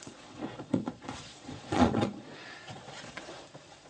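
ENKI AMG-2 XL guitar case being handled: scattered light knocks and rubbing, with two firmer knocks about one and two seconds in, the second the loudest.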